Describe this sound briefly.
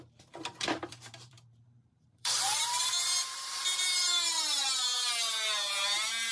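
Angle grinder cutting through a chrome-plated plastic truck grille, its whine dipping and recovering in pitch again and again as it loads in the cut.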